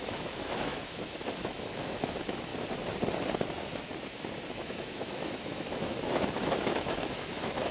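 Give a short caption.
Strong wind buffeting the microphone, with surf breaking in the background.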